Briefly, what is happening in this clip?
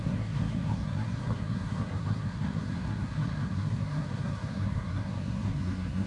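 Rally car engine idling steadily.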